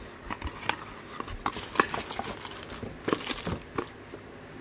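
A small cardboard gift box and a leather wallet handled by hand, with scattered taps, clicks and crinkly rustles of packaging. The handling noises bunch up about two seconds in and again around three and a half seconds.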